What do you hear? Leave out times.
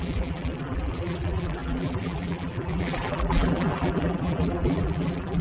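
Thunderstorm ambience: a steady rush of rain over a low thunder rumble, swelling several times.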